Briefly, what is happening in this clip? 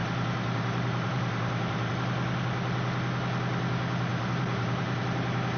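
Fire truck engine running at a steady speed, a loud low drone.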